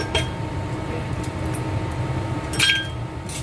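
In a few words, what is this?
mixing bowl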